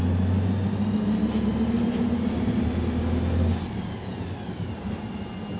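Engine of a PAZ-320405-04 Vector Next bus running as it drives, a steady low drone heard from inside the passenger cabin. The drone drops in level about three and a half seconds in.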